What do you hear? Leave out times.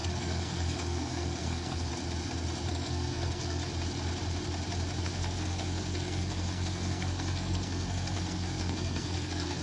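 Tractor diesel engine running steadily under load, driving a belt-driven wheat thresher through its pulley; a fast even throb from the engine with the constant whir and rush of the spinning thresher drum over it.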